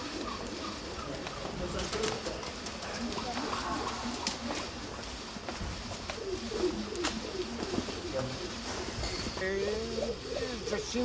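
Pigeon cooing, mixed with indistinct voices.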